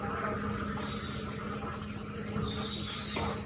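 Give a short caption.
Insects singing in a steady, high-pitched drone.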